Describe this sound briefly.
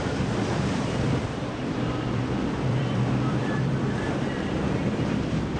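Waves and wind buffeting the microphone, with the steady low drone of boat engines running underneath.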